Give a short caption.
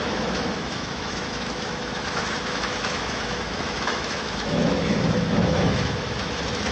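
CAT 374F UHD demolition excavator running steadily with a diesel and hydraulic hum, while its demolition jaw breaks up the concrete floors: four loud rumbling crashes of concrete and rubble falling.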